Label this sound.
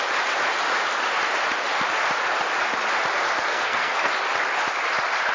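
audience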